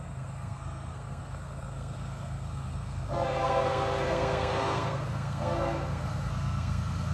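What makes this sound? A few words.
train horn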